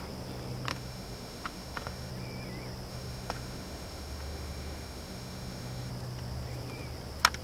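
Insects trilling in one steady high note, over a low steady hum, with a few faint clicks and one sharp click near the end.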